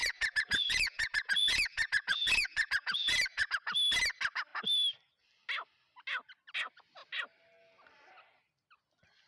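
Grey francolin calling in a loud, fast run of shrill repeated notes, about four a second, which breaks off about five seconds in, followed by a few fainter notes. A person's short steady whistle sounds at the start and again about four seconds in.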